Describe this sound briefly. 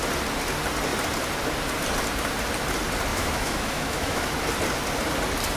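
Steady rain falling.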